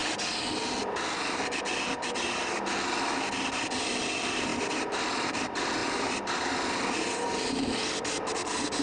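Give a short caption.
Turning chisel cutting a spinning wooden spindle on a wood lathe: a continuous hissing scrape as shavings peel off the wood, with a steady hum from the running lathe underneath.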